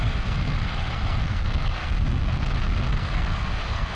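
Boeing 737-200 jet airliner's JT8D engines, a loud steady rumble as the plane lands.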